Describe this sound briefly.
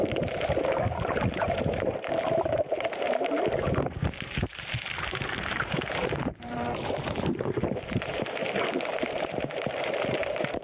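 Water gurgling and sloshing around an underwater camera, with fine crackling throughout.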